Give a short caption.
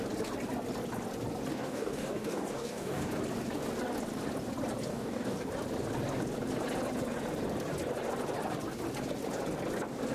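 Many people talking at once in a large tiled hall, a steady babble with no single voice standing out, with scattered footsteps on the hard floor.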